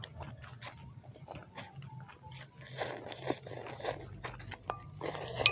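Close-miked eating sounds: noodles from a bowl of bakso soup slurped and chewed, with many small wet mouth clicks. There are louder slurps about three seconds in and near the end, over a low steady hum.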